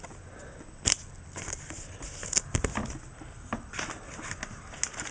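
Pokémon trading cards being handled: light rustling and scattered small sharp clicks, the sharpest a little over half a second in.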